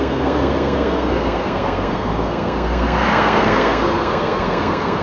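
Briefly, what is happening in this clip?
Road traffic noise on a busy multi-lane road: cars passing steadily.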